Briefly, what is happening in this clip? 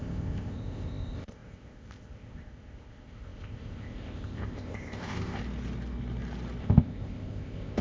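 Large pot of broth boiling on a stove with a steady low rumble, and a few short knocks of a metal ladle in the pot.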